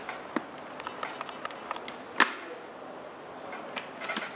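Small plastic clicks and taps from an Arai RX-7x helmet's visor being fitted onto its side pivot mechanism, with a sharper click about two and a half seconds in and another near the end.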